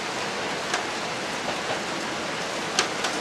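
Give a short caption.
A Hankyu 1000 series electric train pulling away from the station.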